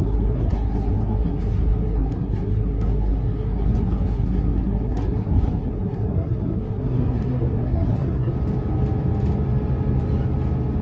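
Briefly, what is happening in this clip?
Scania articulated bus heard from inside the cabin while driving: a steady engine and road rumble with humming drivetrain tones, and now and then a sharp click or rattle from the body.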